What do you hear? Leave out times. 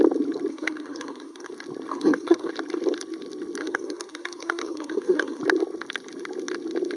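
Underwater sound heard through a waterproof compact camera's microphone.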